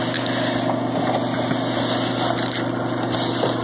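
A steady low hum with a few faint clicks.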